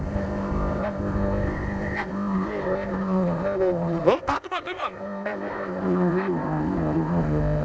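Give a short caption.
Yamaha XJ6's inline-four engine running loudly under way at steady moderate revs.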